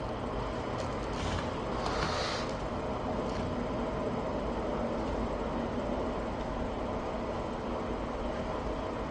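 Steady low hum and hiss of room noise picked up by a live-cam microphone, with a couple of faint knocks near the start and a short hissy burst about two seconds in.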